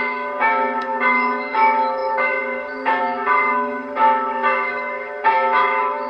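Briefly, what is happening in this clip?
Church bells ringing a continuous, uneven peal.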